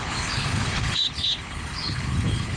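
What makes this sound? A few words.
vehicle horn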